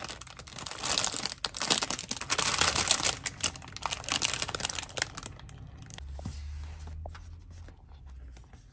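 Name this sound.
plastic packaging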